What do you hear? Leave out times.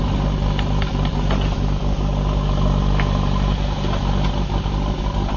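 JCB 3DX backhoe loader's diesel engine running steadily as the backhoe digs soil and loads it into a tractor trolley, with a few sharp knocks from the work.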